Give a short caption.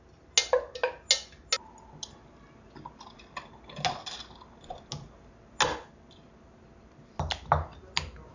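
Small glass clip-top jars being filled and sealed: a spoon scrapes the pot, glass clinks, and the wire-bail lids click shut one after another.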